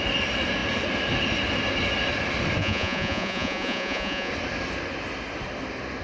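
Electric passenger train running across a high brick railway viaduct: a steady rumble with a high whine. The whine fades about halfway through and the whole sound eases slowly as the train draws away.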